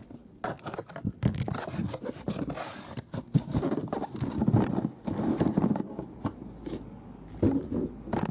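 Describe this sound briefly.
Cardboard shipping case being opened and unpacked by hand: scraping and crackling of cardboard and tape, with sharp knocks as shrink-wrapped card boxes are set down and stacked on a table.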